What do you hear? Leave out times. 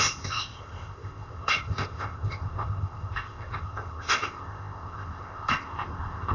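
Scattered knocks and clinks of packaged stock being handled and set on metal shop shelving.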